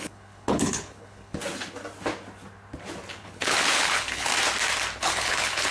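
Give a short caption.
A knife slitting the tape on a cardboard box and the flaps being pulled open, a run of short scrapes and knocks.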